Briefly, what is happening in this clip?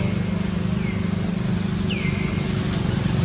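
Outdoor background of a steady low hum, like distant engine traffic.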